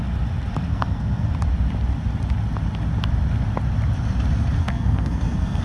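Rain falling, with scattered sharp drop ticks a few times a second, over a steady low rumble.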